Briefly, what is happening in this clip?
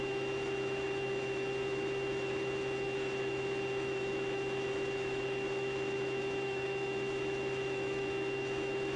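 Radio-controlled model plane's motor and propeller, heard close up from the onboard camera, holding one steady, unchanging pitch in level cruise, loud, over a rush of noise.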